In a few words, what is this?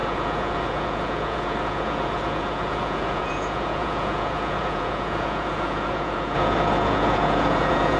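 tow truck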